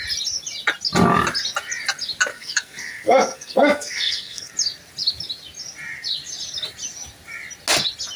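Small birds chirping in scattered high notes throughout. A lower pitched call comes about half a second in, and the loudest sounds are two short, falling calls about half a second apart, a little past two and a half seconds in.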